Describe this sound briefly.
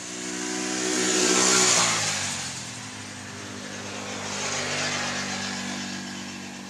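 Motor vehicles passing by, one after another.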